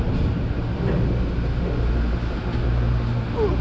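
Chairlift bottom-station drive machinery running: a steady low hum under a rushing noise.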